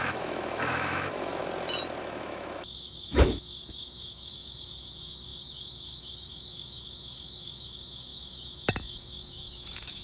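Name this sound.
rooster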